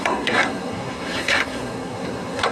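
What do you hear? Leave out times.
Metal tongs and spoon scraping and clicking on a hot rolled-steel griddle top as seasoning paste is spread across it with a towel, over a steady background hiss with a faint hum.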